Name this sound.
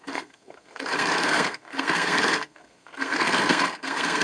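sewing machine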